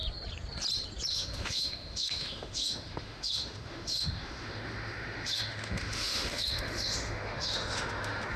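Small birds chirping: short, high chirps repeated every half second or so, faint.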